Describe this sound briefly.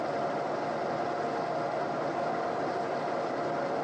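Milling machine spindle running steadily while its bit drills out a broken exhaust manifold bolt in a Ford 460 cast-iron cylinder head, with a constant whine over the cutting noise.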